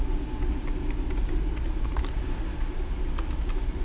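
Computer keyboard being typed on: a scattered, irregular run of light key clicks over a steady low hum.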